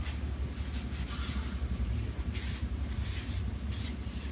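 Folded tissue rubbing charcoal across drawing paper to blend the shading, a faint brushing in short repeated strokes over a low steady hum.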